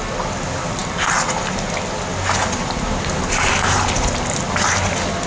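Wooden spatula stirring thick coconut-milk curry with meat in a metal wok: a short wet scrape against the pan about once a second.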